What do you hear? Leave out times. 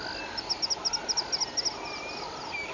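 Savanna wildlife ambience.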